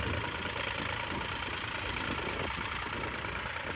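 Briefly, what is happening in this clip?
Farm tractor diesel engine running steadily.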